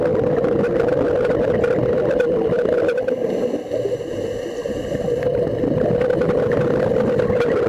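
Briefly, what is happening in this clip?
Steady underwater drone picked up by a diving camera.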